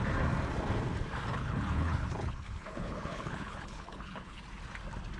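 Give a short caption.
Wind buffeting the microphone.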